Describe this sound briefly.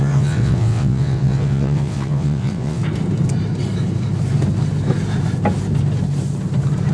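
Porsche 911 Turbo S (997) twin-turbo flat-six engine heard from inside the cabin, running steadily at moderate engine speed as the car cruises, with road noise underneath.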